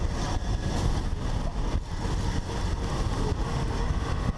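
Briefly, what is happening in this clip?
Range Rover Sport driving along a soft sand track on low-profile road tyres: steady engine and tyre noise, with wind rumbling on an outside-mounted camera's microphone.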